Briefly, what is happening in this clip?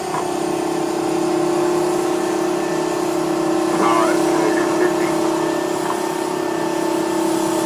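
Detroit Diesel 12V71 two-stroke V12 of a Sicard snowblower running steadily under load as it blows snow, a constant drone heard from inside a following vehicle's cab.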